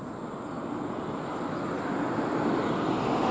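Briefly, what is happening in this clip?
A motor vehicle passing by on the road.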